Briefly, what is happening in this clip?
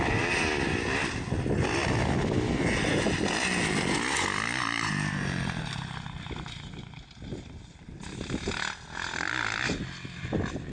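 Motocross dirt bike engine revving hard through the track, its pitch rising and falling with the throttle.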